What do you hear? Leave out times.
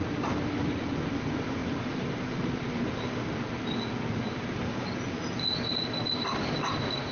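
Gyeonggang Line electric commuter train heard from inside the carriage as it runs and slows: a steady rumble of wheels on rail with a low motor hum that slowly falls in pitch, and a few sharp clicks.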